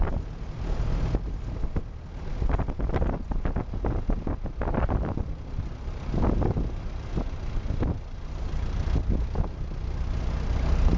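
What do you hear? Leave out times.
Wind buffeting the microphone in irregular gusts over the steady low rumble of a vehicle driving along a road.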